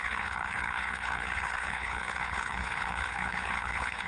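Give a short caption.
Desert Aircraft DA-150 twin-cylinder two-stroke engine and propeller of a large-scale model aerobatic plane running steadily in flight, with air rushing past.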